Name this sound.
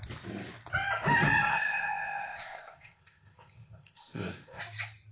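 animal call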